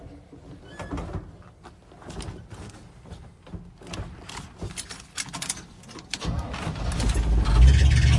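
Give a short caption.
Scattered clicks and knocks.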